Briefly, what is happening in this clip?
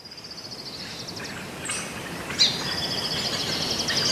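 Forest ambience fading in: several birds singing and calling, with rapid high trills and short chirps over a steady background hiss.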